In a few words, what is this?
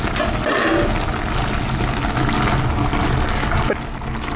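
cooking pot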